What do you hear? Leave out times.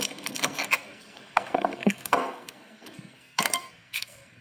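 Metal engine parts clinking and clanking as a motorcycle clutch assembly is worked off its shaft and set down on a workbench. There is a run of sharp metallic knocks and clinks.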